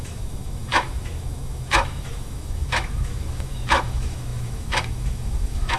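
Clock ticking steadily, one sharp tick about every second, over a low steady hum. The sound cuts off suddenly about six seconds in.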